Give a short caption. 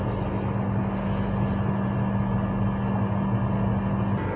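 Steady low electrical hum with hiss from the recording setup's microphone, no speech.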